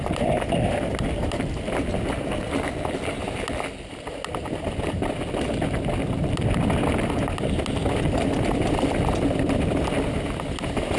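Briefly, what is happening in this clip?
Mountain bike rolling fast downhill over rocks and dry leaves: a steady rumble and rattle from the tyres and bike.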